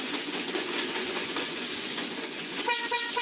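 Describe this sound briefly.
Horn of a moving passenger train heard from inside the cab, sounded in five blasts, the fourth one short, over the steady running noise of the train on the rails.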